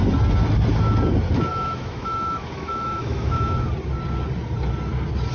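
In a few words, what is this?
dump truck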